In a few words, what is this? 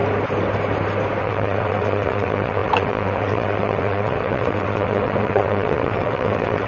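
room noise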